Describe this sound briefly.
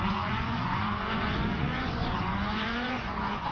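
Drift car engine held high at steady revs for stretches, dropping and climbing again between them, over continuous tyre skidding and squeal.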